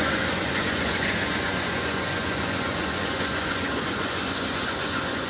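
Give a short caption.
Amtrak passenger train rolling past, its steel wheels clattering over the rails as the coaches go by, behind two GE Genesis P42DC diesel locomotives drawing away.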